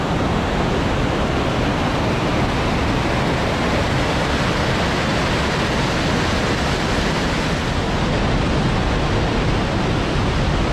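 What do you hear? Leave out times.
Loud, steady rush of a mountain stream tumbling over rocks in a gorge: an unbroken, even roar of white water.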